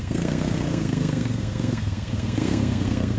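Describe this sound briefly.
Trail motorcycle engine running under load, its revs rising and falling as it picks its way over a rocky streambed.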